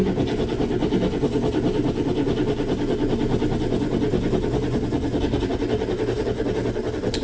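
Graphite pencil scribbling over the back of a sheet of printer paper, rapid back-and-forth shading strokes in a steady rhythm, covering a printed silhouette with graphite for a transfer tracing.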